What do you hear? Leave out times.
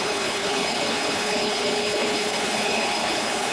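Hoover Deluxe Elite Rewind upright vacuum cleaner, with its LG-made motor, running steadily while vacuuming carpet. A constant motor hum sits over an even rush of air.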